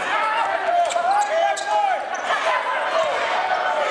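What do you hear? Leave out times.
Basketball game play: a ball being dribbled on a hardwood court, sharp bounces scattered throughout, with players' and spectators' voices over it.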